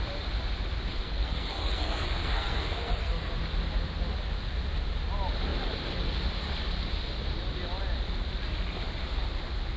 On the coast, Sound of the waves
Liouciou Township, Pingtung County, Taiwan, 1 November 2014